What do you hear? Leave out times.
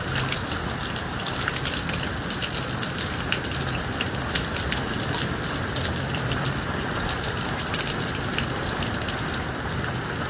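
Moderate rain falling steadily, a dense hiss full of small drop ticks on hard surfaces.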